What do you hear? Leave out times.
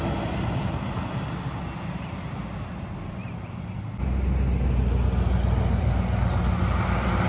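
Heavy diesel trucks driving past one after another: a car-hauler tractor-trailer, a dump truck and a lowboy trailer carrying a telehandler. The engines run and the tyres hum on the road. The sound changes abruptly a few times.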